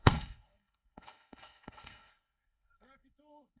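A loud gunshot about a third of a second in, close on the heels of another shot just before, on a cowboy action shooting stage that ends fifteen rounds clean. A few much quieter short cracks follow over the next second, then faint voices near the end.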